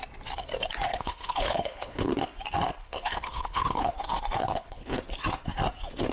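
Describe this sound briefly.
Hard clear ice being bitten and chewed close to a clip-on microphone: rapid, irregular sharp cracks and crunches that go on without a break.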